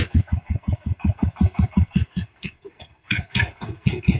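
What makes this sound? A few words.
tractor engine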